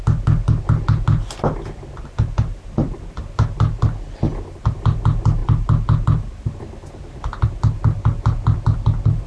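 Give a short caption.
A small pad dabbing white pigment ink onto card stock on a tabletop.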